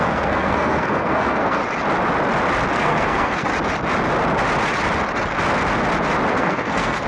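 Steady wind rushing over the microphone of a phone held up on a moving vehicle, with road and vehicle noise beneath.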